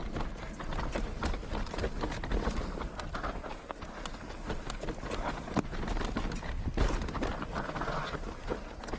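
Electric mountain bike riding down a rough, technical dirt trail, heard close to the bike: tyres rolling over dirt and roots, with frequent sharp knocks and rattles from the bike over a steady low rumble.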